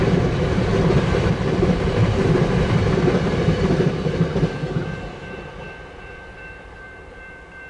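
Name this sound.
freight train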